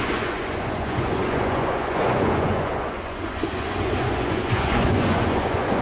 coastal waves at Etretat Normandy France
France